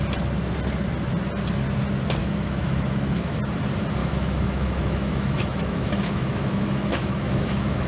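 Leaf vacuum truck's engine and suction blower running at a steady loud drone, with scattered sharp ticks over it.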